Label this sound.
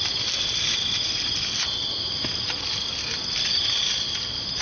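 trowel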